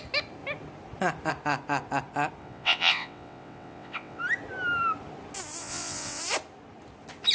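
Indian ringneck parakeet calling: quick runs of short chattering notes, then a couple of gliding whistles about halfway through, followed by a harsh screech about a second long, with short harsh calls in between.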